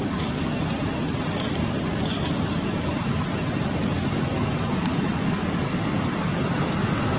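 Steady outdoor background noise, mostly a low rumble, with faint short high chirps now and then.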